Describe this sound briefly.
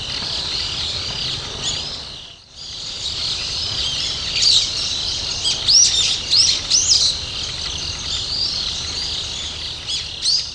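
Woodland ambience: birds giving quick chirping calls in two clusters over a steady high-pitched insect chorus.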